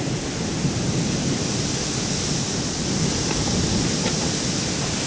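Low rumble of distant thunder from a lingering thunderstorm under a steady high hiss, with no sharp thunderclap.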